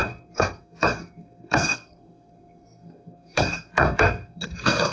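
Chef's knife chopping a pickle on a wooden cutting board: four sharp knife strikes in the first two seconds, a short pause, then several more strikes near the end.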